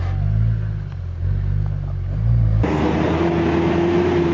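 Toyota four-wheel-drive engine revving up and down at low pitch as it works up a steep rutted climb. About three seconds in, the sound changes abruptly to a louder, steady engine drone with a broad hiss.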